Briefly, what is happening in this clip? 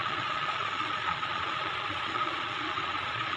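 Steady background hiss with a low hum and a thin steady whine, unchanging throughout.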